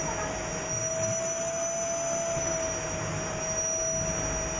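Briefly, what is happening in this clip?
Bagless cylinder vacuum cleaner running steadily, with a whine that wavers slightly in pitch as the hose nozzle is drawn through a dog's coat to suck up loose hair.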